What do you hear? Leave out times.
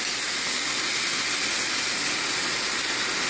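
Masala-coated prawns frying in hot oil in a nonstick pan, a steady sizzle that swells as they go into the pan, with a few light clicks from stirring.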